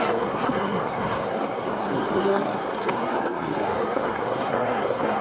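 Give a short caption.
Choppy sea water rushing and splashing around a moving sea kayak, heard close up from the boat's deck, with a few small ticks.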